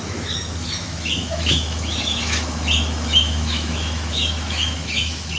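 A bird chirping over and over, short falling high notes a few times a second, starting about a second in, over a steady low hum.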